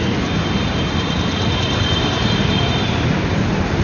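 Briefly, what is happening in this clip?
Scooter ride getting under way: a steady low rumble of wind on the phone's microphone.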